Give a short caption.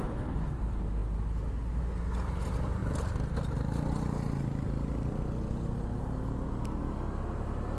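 Motorcycle engine running steadily under way, with wind and road noise on the rider's camera.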